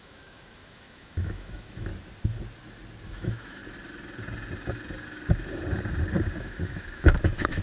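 Handling noise on an action camera: muffled low thumps and rumble begin about a second in, with a cluster of sharper knocks near the end.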